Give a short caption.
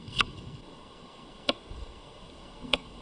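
Chef's knife chopping vegetables on a wooden cutting board.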